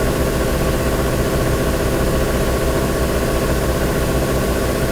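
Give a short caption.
Steady droning background hum, mechanical or electrical.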